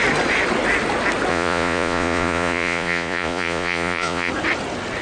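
Birds calling: a quick run of about five short calls near the middle, with a few single calls around it, over a steady rushing noise.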